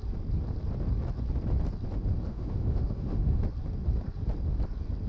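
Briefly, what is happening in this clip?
Heavy wind buffeting on the microphone of a Fly6 rear camera-light mounted on a moving road bike: a loud, unsteady low rumble.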